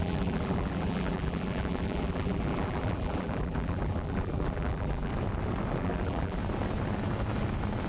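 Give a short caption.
DJI Phantom 2 quadcopter's motors and propellers buzzing steadily in flight, heard close up from the camera on the drone, the pitch wavering as it manoeuvres. Wind noise on the microphone underneath.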